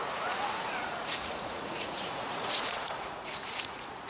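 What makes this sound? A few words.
child voice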